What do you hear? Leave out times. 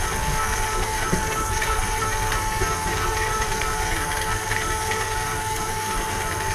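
Electric hand mixer running at a steady speed with a constant motor whine, beating softened cream cheese until smooth.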